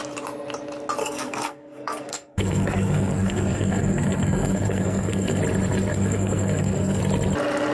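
A metal spoon clinking and scraping against an aluminium cooking pot as boiled goat trotters are stirred. About two and a half seconds in, this gives way to a steady hiss that stops suddenly near the end.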